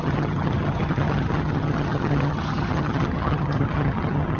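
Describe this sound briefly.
Wind buffeting the microphone while riding in an open vehicle: a loud, steady low rumble with the vehicle running underneath.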